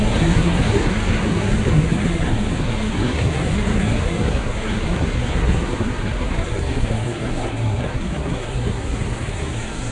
Train arriving at Khotkovo station around 18.30 10 Oct 2021